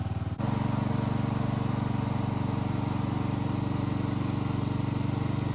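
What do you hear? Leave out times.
The original 14-horsepower single-cylinder engine of a 52-year-old garden tractor running steadily under load as it tows a heavy trailer of firewood.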